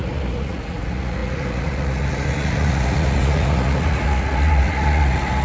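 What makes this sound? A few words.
truck horn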